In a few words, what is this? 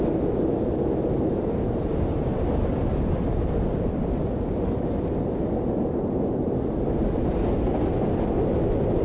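wind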